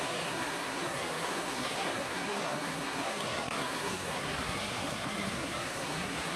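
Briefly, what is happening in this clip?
Steady rush of flowing water, an even noise with no breaks.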